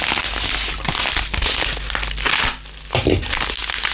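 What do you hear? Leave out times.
Mailing bags crinkling and tearing as they are handled and pulled open by hand: irregular rustling crackles with a few sharper rips.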